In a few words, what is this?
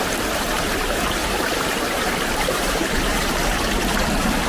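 stream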